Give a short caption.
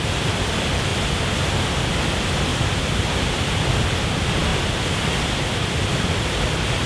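Waterfall plunging into a pool: a steady, unbroken rush of falling and churning water, deep and even throughout.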